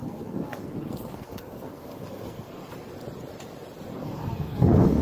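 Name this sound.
wind noise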